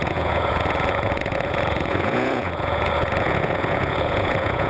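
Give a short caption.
Honda CRF450R's single-cylinder four-stroke engine under way on a dirt trail, revs rising and falling repeatedly with the throttle and gear changes, heard from a camera on the front mudguard.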